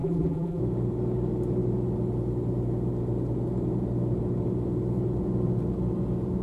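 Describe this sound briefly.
Car engine and road noise heard from inside the moving car's cabin.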